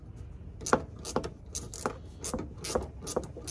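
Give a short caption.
A nut being tightened onto a bolt by hand with a combination wrench while a screwdriver holds the bolt head.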